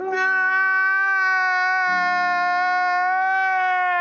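A man wailing in one long, loud, high cry that starts a moment in and holds almost level in pitch, over a low steady hum.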